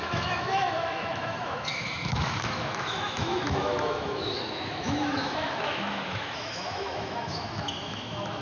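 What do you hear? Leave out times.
Indoor volleyball rally in a large sports hall: players' voices calling and chattering, with sharp slaps of the ball being struck.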